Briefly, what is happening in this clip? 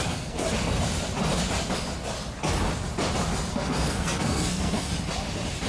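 Passenger train heard from inside a carriage, running with a steady rumble and irregular clacks and knocks from the wheels and coach.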